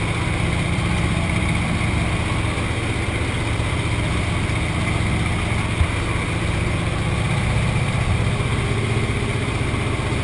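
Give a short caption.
Aircraft engine droning steadily, heard from inside the cabin of a jump aircraft.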